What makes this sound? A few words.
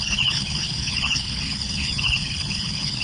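insects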